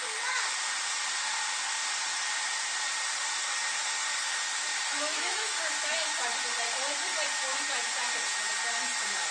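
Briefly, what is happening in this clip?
Hand-held hair dryer blowing steadily, a rush of air with a steady high whine through it.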